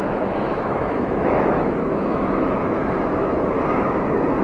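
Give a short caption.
Jet engine noise from an Airbus A320-232 on landing approach, its IAE V2500 turbofans giving a steady rushing sound with a low hum under it. It slowly gets louder.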